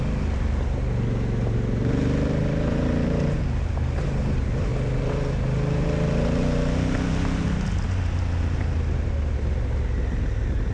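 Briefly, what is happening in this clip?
Honda Africa Twin motorcycle's parallel-twin engine under way, its pitch repeatedly climbing under throttle and dropping back as the rider shifts or eases off.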